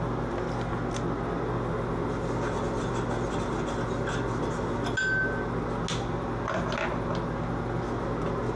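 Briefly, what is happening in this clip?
Glass shades and bulbs being unscrewed and lifted off a bathroom vanity light bar: scattered sharp clinks and knocks of glass and metal, over a steady low hum.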